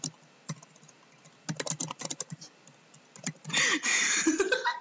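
Keystrokes on a laptop keyboard in short runs of clicks, then a woman laughing from a little under four seconds in, the loudest part, with more keystrokes mixed in.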